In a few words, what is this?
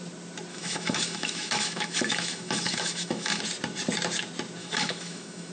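spoon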